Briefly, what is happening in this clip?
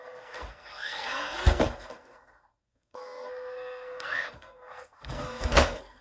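Brushed electric motor of a 1/12-scale MN78 RC crawler whining.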